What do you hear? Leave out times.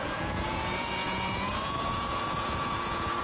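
Electric blower fan of an olive leaf-removing machine running with a loud rush of air.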